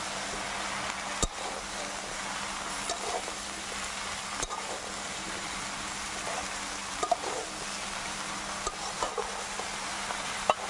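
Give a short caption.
A flat metal spatula stirring chunks of bottle gourd in a metal karai, with irregular clicks and scrapes against the pan over a steady sizzle of hot oil.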